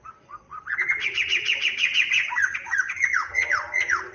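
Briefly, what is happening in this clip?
Black-throated laughingthrush singing: a few short notes.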